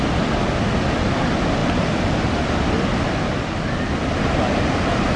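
Steady roar of Niagara's Horseshoe Falls: a constant heavy rushing of falling water, deepest in the low end.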